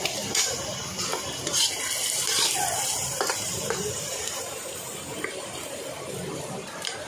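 Metal ladle stirring and scraping food in a kadhai over a wood fire, with steady sizzling and a few sharp clinks of the ladle against the pan.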